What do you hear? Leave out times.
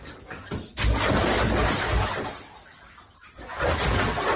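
Bath water sloshing and splashing in a filled bathtub as a dog wades and paws about in it, in three bouts of splashing with short lulls between.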